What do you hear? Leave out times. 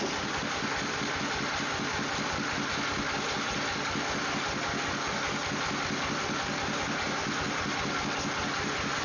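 Engine of a band sawmill running with an even, rhythmic beat.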